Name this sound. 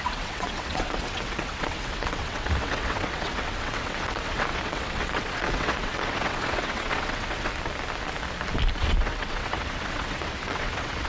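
rain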